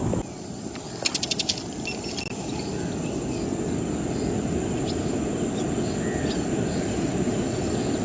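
Outdoor riverside ambience: a steady high insect drone over an even low background noise, with a quick run of clicks about a second in and a few faint bird chirps.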